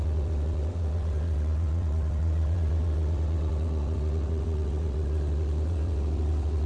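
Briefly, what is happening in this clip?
Cessna 172 Skyhawk's engine and two-blade propeller running steadily at full throttle for the takeoff roll, heard from inside the cabin as a loud, even drone.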